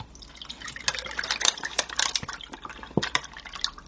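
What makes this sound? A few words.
paper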